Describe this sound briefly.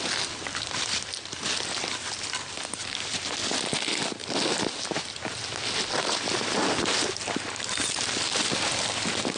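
Wild turkey call.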